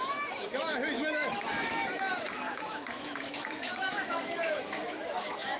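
Speech only: several voices shouting and calling over one another, players and spectators during rugby play.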